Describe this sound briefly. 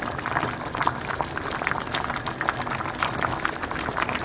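Chicken cabbage soup boiling in a stainless steel pan: a steady stream of small bubbling pops.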